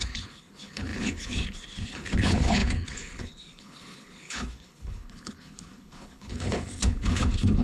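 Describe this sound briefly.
Utility knife blade scraping and paring the wood and MDF of a door edge in irregular strokes, cutting the shallow recess for a ball catch's flange so it sits flush.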